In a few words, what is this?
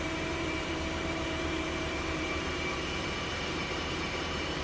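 truck engine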